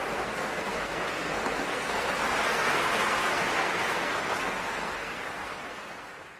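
Large audience applauding, swelling a little midway, then fading away and cutting off near the end.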